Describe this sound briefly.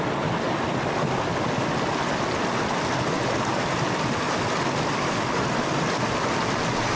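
Small mountain creek rushing over rocks: a steady, even rush of running water.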